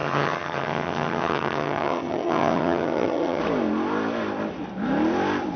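Formula Offroad buggy's engine run hard on a steep sand climb, held at steady high revs, then surging up and down over and over about one and a half seconds in as the buggy loses grip and slides back down the slope.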